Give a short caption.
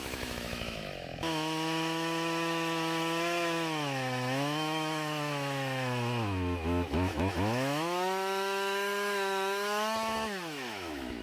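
Husqvarna 572XP two-stroke chainsaw with Oregon RD ripping chain, ripping lengthwise through a log. The engine runs at high revs, its pitch sagging and recovering as the bar loads in the cut.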